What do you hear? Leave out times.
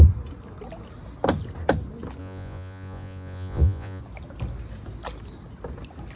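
Kayak paddling in calm water.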